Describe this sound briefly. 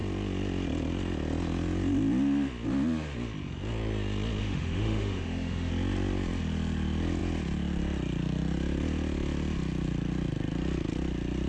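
KTM 250 SX-F dirt bike's single-cylinder four-stroke engine revving up and down under constant throttle changes as it is ridden up a rough trail.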